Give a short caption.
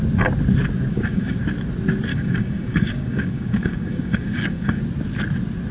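Wind rumbling on an action camera's microphone held out on a selfie stick, with scattered light clicks and scuffs of handling and footsteps on a rocky dirt trail.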